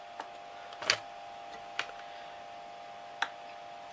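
Four faint, sharp clicks from small scissors and a hot glue gun being handled at a craft table, the loudest about a second in, over a steady faint hum.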